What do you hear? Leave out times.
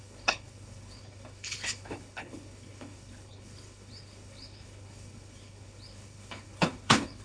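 Scattered knocks and clinks of kitchen utensils and dishes being handled over a steady low hum.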